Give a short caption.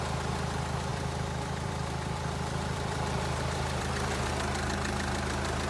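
Hyundai Terracan 2.9 CRDi four-cylinder common-rail diesel idling steadily, heard with the bonnet open.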